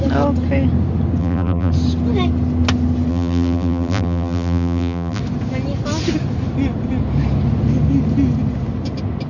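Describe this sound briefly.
Car-cabin road and engine noise while driving at steady speed: a low, even hum.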